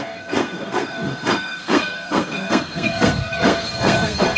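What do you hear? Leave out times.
Cumbres & Toltec K-36 narrow-gauge steam locomotive 484 pulling away.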